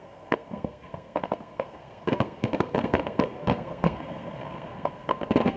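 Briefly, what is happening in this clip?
Fireworks display going off: a continuous run of bangs and crackling from bursting shells, growing dense in several spells.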